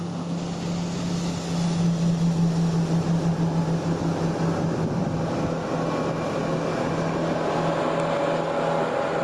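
Fast river passenger boat speeding past close by: a steady engine drone that swells for a few seconds, over the rush of water from its spray and wake.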